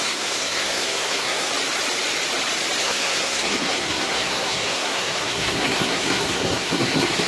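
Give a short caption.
Waterfall pouring down a mossy rock face.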